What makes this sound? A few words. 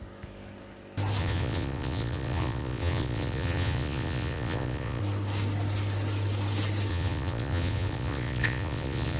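hum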